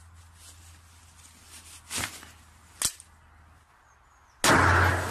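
A faint low hum with a few small clicks, a sharp click about two and a half seconds in, then one loud bang near the end that dies away over about a second.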